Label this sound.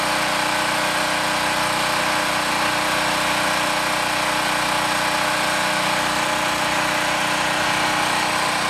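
generator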